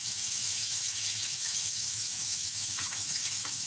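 Flour-coated chicken fillets frying in hot oil in a kadai: a steady sizzling hiss, with a few light scrapes of a slotted spatula a little past the middle as the pieces are turned.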